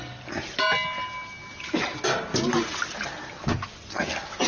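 Rice being washed by hand in a plastic basin of water: grains rubbed and squeezed between the palms, with water sloshing and splashing. A single sharp knock comes about two-thirds of the way through.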